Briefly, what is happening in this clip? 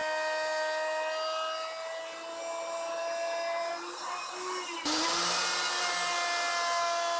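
Electric router running at speed as it cuts a shallow inlay recess in a cherry board.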